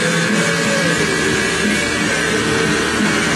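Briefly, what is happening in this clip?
Corded electric hair clippers buzzing steadily as they cut short hair on the back and sides of a head.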